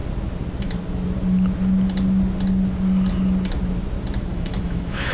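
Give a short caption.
Computer mouse clicking: a dozen or so short, sharp clicks at irregular spacing while network cables are drawn between devices in the software. A steady low hum runs underneath.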